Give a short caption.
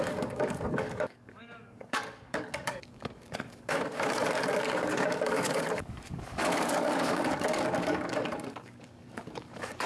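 Skateboard wheels rolling on asphalt and blue plastic milk crates clattering as they are crashed into and knocked over, with people shouting.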